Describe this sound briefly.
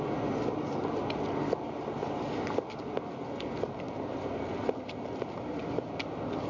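Camcorder handling noise: a steady rustling rumble with scattered sharp clicks and knocks as the camera is carried about, pointing at the pavement.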